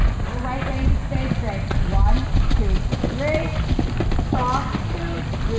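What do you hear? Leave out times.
Horse's hoofbeats on sand arena footing, with indistinct voices talking at times.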